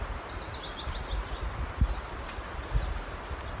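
A small songbird singing a short run of quick notes that step down in pitch, over a faint outdoor hush. A soft low thump comes about halfway through.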